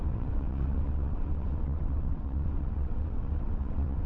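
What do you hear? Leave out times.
Steady low rumble of a car cruising at highway speed: tyre and road noise with engine, unchanging throughout.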